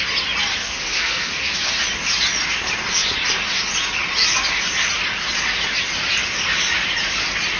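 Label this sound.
bird flock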